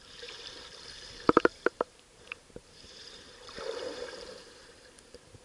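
Muffled sound of shallow seawater moving around a camera held underwater: two swells of hissing swish, and a quick run of sharp clicks a little under one and a half seconds in.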